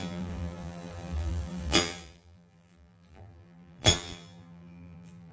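Sledgehammer striking the top of a steel bar to drive a heavily rusted, seized cylinder liner out of a D24 engine block. Three sharp metallic blows about two seconds apart, each ringing briefly.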